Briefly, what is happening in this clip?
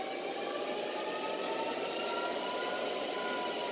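Cooling fans of a custom Power Jack inverter spinning up at power-on: a whine rising in pitch over a rush of air.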